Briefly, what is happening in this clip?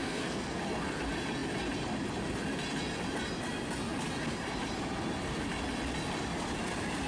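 Freight train of tank cars rolling past close by: a steady, loud rumble and rattle of steel wheels on rail.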